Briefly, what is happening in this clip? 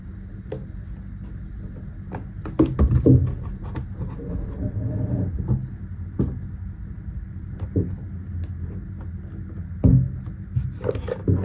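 A plastic Philips steam iron being handled and turned over in the hands on a wooden table: scattered short plastic clicks, taps and knocks, a couple of dozen in all.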